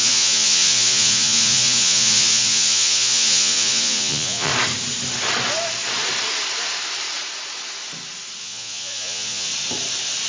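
Two-foot-gauge steam locomotive No. 9 venting steam in a loud, steady hiss with a low hum beneath it; the hiss dies away about halfway through. A few short knocks follow near the end.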